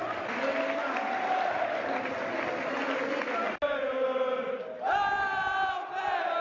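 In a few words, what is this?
crowd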